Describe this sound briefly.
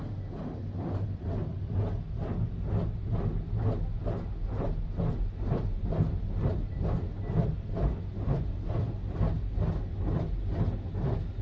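Automatic car-wash rotating brushes beating and scrubbing against the car body, heard from inside the cabin.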